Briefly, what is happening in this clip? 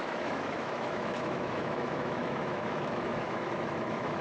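Ursus C-392 tractor's diesel engine running steadily under load while pulling a disc harrow.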